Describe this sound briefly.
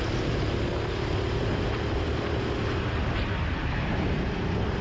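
Go-kart engine running at speed on track, its note rising and falling with the throttle through corners.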